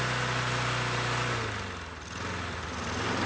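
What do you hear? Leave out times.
Briggs & Stratton single-cylinder engine on a Toro Recycler push mower running steadily on its replacement carburetor.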